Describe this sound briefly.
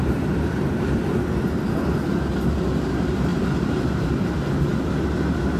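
New York City subway train running through a tunnel: a steady, loud rumble of wheels on rail.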